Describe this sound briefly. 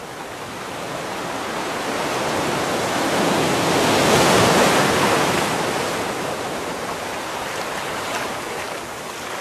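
Sea waves washing ashore.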